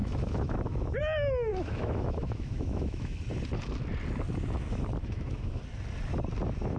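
Wind rushing over the microphone and the rumble of a mountain bike's tyres on a dirt trail at speed. About a second in comes a short high-pitched tone that rises and then falls.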